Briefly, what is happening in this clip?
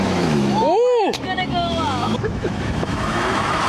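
Car engines revving up and down over and over, with tires spinning on ice and snow: a small Ford Festiva straining to tow a stuck SUV free.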